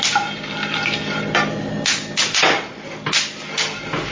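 Pumpkin seeds toasting in a dry ceramic-coated frying pan, stirred with a wooden spoon: irregular sharp clicks and pops of the seeds and the spoon against the pan.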